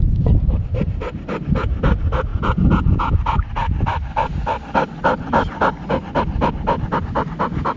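A chocolate Labrador Retriever panting hard, in quick even breaths several times a second, from about a second in. Before that, a louder low rumbling noise.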